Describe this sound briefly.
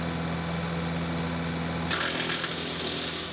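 John Deere 2038R compact tractor's diesel engine running steadily at working speed, driving a Frontier three-point PTO wood chipper.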